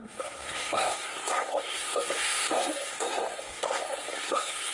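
Crab pieces sizzling as they are stir-fried in thick spice masala in a metal kadai, while a metal spatula scrapes and knocks against the pan about three times every two seconds. This is the kosha stage, the crab being sautéed dry in the masala before water is added.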